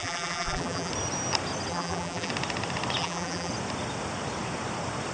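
Harris's hawks calling: one call lasting about a second at the start, then fainter, higher calls and a quick rapid series around the middle.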